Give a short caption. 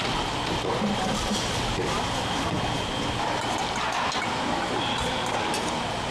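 Stainless steel mesh strainer of rinsed noodles knocked and shaken to drain.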